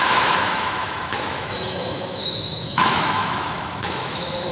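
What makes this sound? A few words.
badminton racket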